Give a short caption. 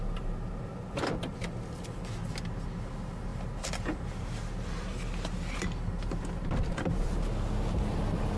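Handling noises inside a parked 2020 Lexus ES 350 over a low steady hum: scattered clicks and knocks from the cabin controls and the driver's door.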